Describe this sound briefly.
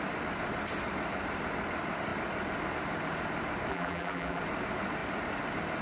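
Underfloor diesel engine of a Class 158 diesel multiple unit idling steadily. Two short hisses cut in.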